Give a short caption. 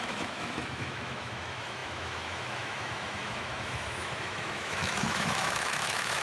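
HO scale model trains running on the track, a steady whir of wheels and motors.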